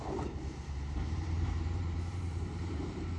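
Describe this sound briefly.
Three short horn toots from a diesel rail maintenance machine (an 08-4x4/4S-RT tamper in use as a multi-purpose vehicle).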